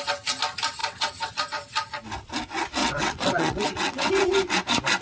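Small hand saw cutting into a green bamboo pole: quick, even back-and-forth strokes, about four or five a second, rasping through the culm wall.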